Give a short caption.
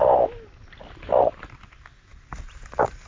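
A broody hen sitting on eggs clucks and growls as a hand reaches in under her, over rustling and crackling plastic sheeting.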